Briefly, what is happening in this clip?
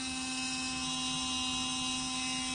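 Small electric motor of a handheld adjustable rotary tool running with a steady whine, spinning a roofing nail with a magnet glued to its tip.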